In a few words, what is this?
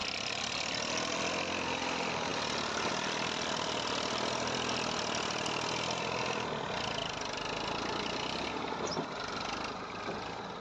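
tractor engine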